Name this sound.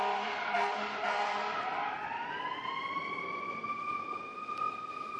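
ambulance siren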